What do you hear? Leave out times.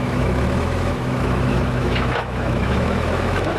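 Tata backhoe loader's diesel engine running loud and close, its speed rising and falling as the machine works earth with its front bucket. There are a few sharp knocks along the way.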